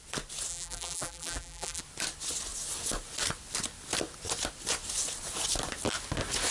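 A deck of tarot cards being shuffled by hand: a run of irregular sharp clicks as the cards knock together, a few a second.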